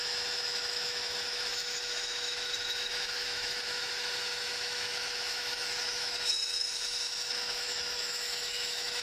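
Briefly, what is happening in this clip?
CNC router spindle running steadily.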